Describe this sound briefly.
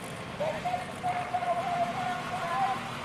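Antique John Deere tractor engine running steadily as it moves down the pull track with a sled behind it, with people's voices talking over it several times.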